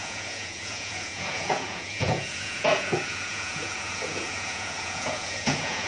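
Cutlery clinking against a bowl while eating, a few short clicks, the loudest about two and a half seconds in, over a steady faint hiss.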